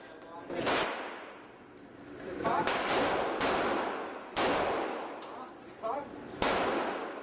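Gunshots from other lanes of an indoor shooting range: several sharp shots a second or two apart, each with a long echo off the range walls, with voices between them.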